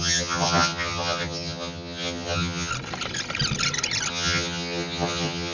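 A fast-food paper takeaway bag rustling and crinkling close to the microphone as it is handled and food is unpacked, a dense run of small crackles.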